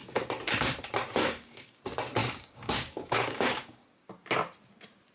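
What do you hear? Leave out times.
MEC 600 Junior shotshell reloading press being worked through its stations to star-crimp shotshells: repeated clusters of metal clicks and clanks from the handle and shells, with short pauses between strokes.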